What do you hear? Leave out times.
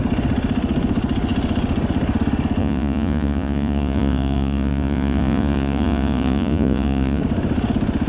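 KTM 250 EXC two-stroke enduro motorcycle engine running under way on a dirt trail, holding a fairly steady note with little change in pitch.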